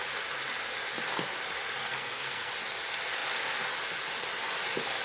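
Chopped vegetables sizzling steadily in the hot bowl of a Cookeo multicooker while they brown, stirred with a spoon that gives a couple of light knocks against the bowl.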